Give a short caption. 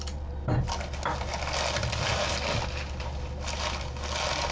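Newspaper wrapping rustling and crinkling as it is pulled off glassware, in several spells with short pauses.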